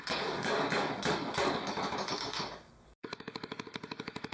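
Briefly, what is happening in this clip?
Weed-trimmer engine converted into a compressed-air engine, running on air.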